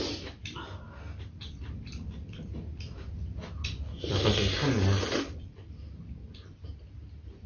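Eating at the table: metal spoon and chopsticks clicking against metal and ceramic bowls, and a loud slurp of soup and pumpkin leaves from about four and a half seconds in, lasting about a second.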